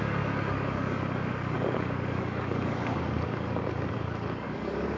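A small motor scooter's engine runs steadily while riding, under a steady rush of wind and road noise. The sound dips slightly near the end.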